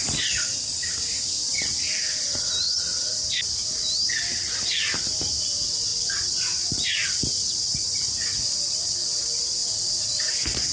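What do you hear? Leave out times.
Outdoor ambience of scrub forest: a steady high insect drone.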